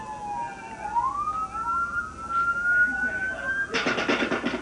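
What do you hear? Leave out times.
Police sirens wailing in slow, overlapping sweeps.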